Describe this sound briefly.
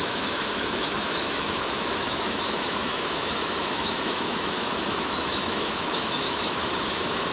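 Waterfall pouring steadily: a constant, even rush of falling water.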